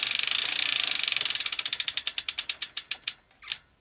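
Bicycle freewheel pawls ticking as the wheel coasts and slows: rapid clicks at first, spacing out steadily until they stop, with one short softer click-rush just before the end.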